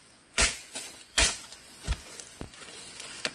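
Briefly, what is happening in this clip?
A machete chopping into bamboo.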